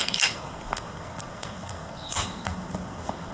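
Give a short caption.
Small plastic K'nex pieces handled over a wooden table.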